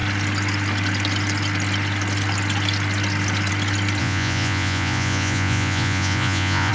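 Aquarium air stone bubbling steadily in the water, over the steady low hum of the electric air pump that feeds it.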